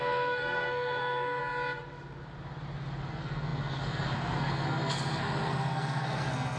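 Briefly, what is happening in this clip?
Multiple WDP4D diesel locomotives hauling an express past.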